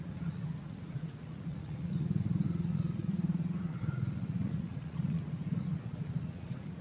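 Low running rumble of a motor engine, louder about two and a half seconds in, over a steady high insect drone.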